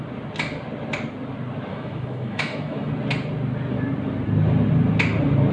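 Six sharp clicks of a dog-grooming cutting tool, coming in three pairs with a pair about every two seconds. A low hum grows louder behind them in the second half.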